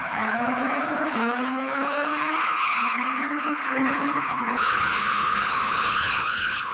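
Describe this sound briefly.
Car engines revving hard with tyres screeching as cars spin donuts in burnout smoke.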